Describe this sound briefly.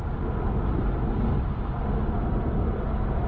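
Steady motor vehicle noise of road traffic: a continuous low rumble with faint steady engine tones.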